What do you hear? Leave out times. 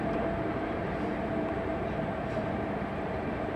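Inside a moving Tangara electric train: steady rumble of the wheels running on the track, with a faint steady whine over it.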